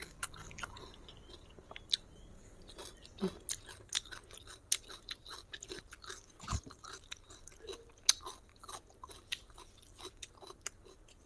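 Close-miked chewing and mouth sounds of a person eating fried chicken with rice and sambal by hand: scattered soft clicks and smacks, a few louder than the rest.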